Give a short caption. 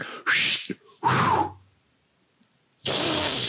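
Can of compressed air spraying.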